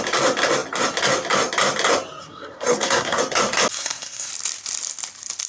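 A coconut half scraped by hand on a grater, a quick run of scraping strokes with one short pause. For the last couple of seconds a plastic bag crinkles as it is opened.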